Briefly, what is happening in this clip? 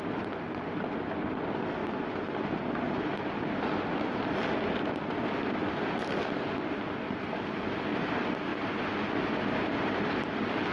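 Many firecrackers and fireworks going off all over the city at once: a dense crackle of pops and bangs without a break.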